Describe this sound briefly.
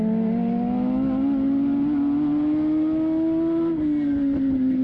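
Legend race car's Yamaha four-cylinder motorcycle engine, heard from inside the cockpit at racing speed.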